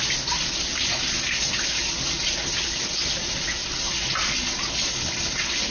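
Kitchen faucet running steadily into a stainless steel sink while hands are rinsed under the stream.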